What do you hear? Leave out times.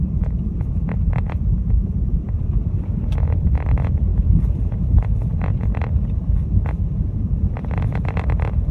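Steady low rumble of a car driving on a snow- and ice-covered road, heard from inside the cabin.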